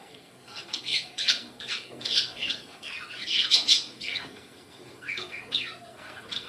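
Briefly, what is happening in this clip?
Bengali finches (society finches) chirping.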